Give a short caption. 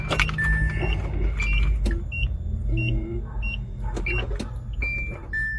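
Key and keyring jangling and clicking in a 1992 Nissan Hardbody D21's ignition switch as it is worked back and forth, with short beeps at a few different pitches cutting in and out. The truck does not start: the owner takes the ignition switch for the failing part.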